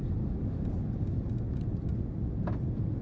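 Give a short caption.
Steady low rumble of engine and airflow noise inside the cabin of an Airbus A330-300 on final approach.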